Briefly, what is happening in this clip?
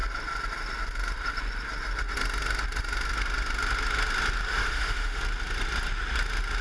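Go-kart engine running at speed through a lap, heard from the kart itself with a steady heavy rumble of wind on the microphone. The engine note rises and falls only slightly through the corners.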